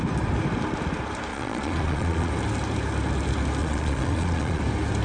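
Renault 320dCi dump truck's diesel engine running while the hydraulic tipper body is raised. About one and a half seconds in, its low running sound grows louder and holds steady.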